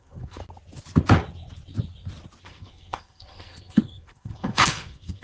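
Irregular knocks and clicks: a sharp knock about a second in, and two louder knocks near the end.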